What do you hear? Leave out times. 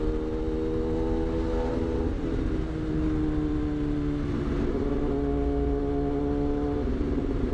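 Kawasaki Ninja ZX-10R's inline-four engine, heard from the rider's seat while riding. The revs climb slowly and drop sharply several times over a low wind rumble.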